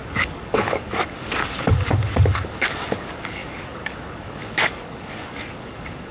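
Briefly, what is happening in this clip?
Black plastic bucket of sifted sand handled on bare ground: a series of scrapes and knocks.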